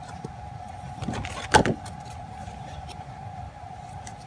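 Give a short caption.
Stiff glossy photo cards being handled and flipped through by hand.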